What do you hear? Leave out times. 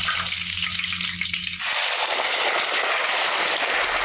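Chicken cutlet being pressed into dry breadcrumbs, with short crunchy rustles.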